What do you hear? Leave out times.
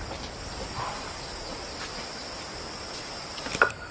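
Hammer blows, about a dozen irregular strikes with a short metallic ring.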